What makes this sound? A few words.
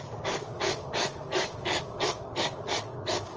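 hedgehog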